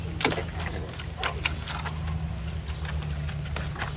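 Steady low hum of a pond-draining water pump's engine running, with scattered small splashes and taps from the wet pond.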